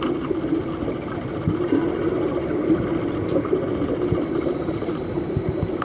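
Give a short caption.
Underwater ambience of scuba divers: a steady hiss of regulator breathing and rising exhaust bubbles.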